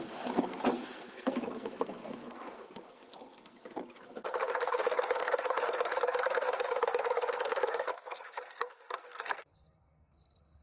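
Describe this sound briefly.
Loud rushing wind and water noise on a microphone at the bow of a moving rowing boat.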